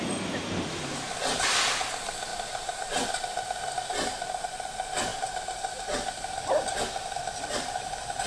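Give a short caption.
Narrow-gauge Rasender Roland steam locomotive working past with its coaches.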